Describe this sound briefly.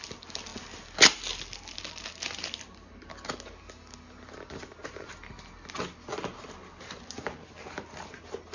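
Cardboard and plastic packaging of a small boxed gadget crinkling and rustling as it is unwrapped and opened.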